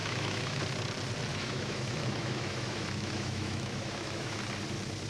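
Hughes 500C helicopter hovering and manoeuvring low, its turbine and rotor making a steady, unbroken drone.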